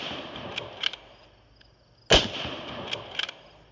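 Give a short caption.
Ruger Gunsite Scout bolt-action rifle firing .308 rounds.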